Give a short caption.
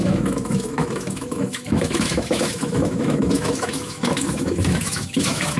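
Water splashing and running.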